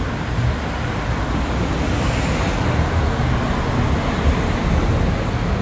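Steady city-street background noise with a low, fluttering rumble of wind on the microphone.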